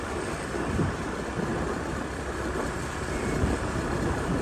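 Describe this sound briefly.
City street traffic.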